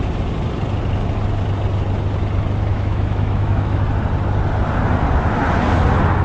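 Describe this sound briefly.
Road traffic going by close at hand: a steady engine hum and tyre noise.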